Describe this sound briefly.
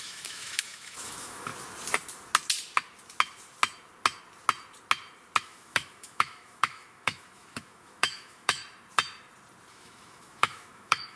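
A sapling trunk being sawn through by hand in quick strokes.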